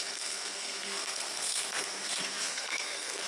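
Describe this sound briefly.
Palm-frond thatch rustling and crackling as the leaves are pushed and tucked into place on a bamboo roof frame. It comes in irregular bursts.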